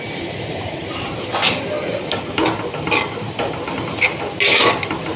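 Steel spoon stirring fish curry in a clay pot: scattered light clinks and scrapes against the pot, a louder one near the end.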